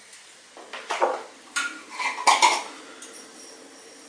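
Kitchenware being handled: a handful of short, light clinks and knocks, bunched between about one and three seconds in.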